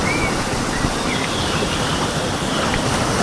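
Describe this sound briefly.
Ocean surf: a steady wash of water.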